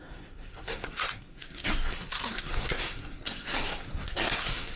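Footsteps crunching over rubble and debris, a run of irregular crunches and crackles.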